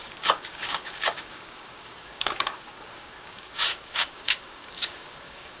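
Irregular short scrapes and taps of a hand tool knocking leftover mortar off a concrete floor at the foot of a block wall. The mortar is soaked with primer, so it comes away easily.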